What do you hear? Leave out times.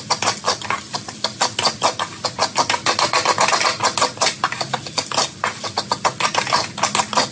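Wooden spatula stirring and scraping fried rice around an aluminium wok, a fast run of scrapes and clicks against the metal.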